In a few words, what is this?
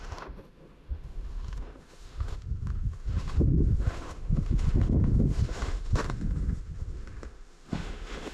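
car interior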